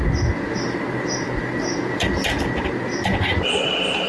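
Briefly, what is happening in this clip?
Soft handling sounds of spices and paste being added to raw chicken in a ceramic plate and rubbed in by hand.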